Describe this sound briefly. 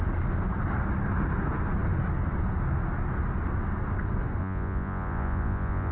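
Hopper cars of a Canadian Pacific coal train rolling past: steel wheels on the rails making a steady, loud low rumble.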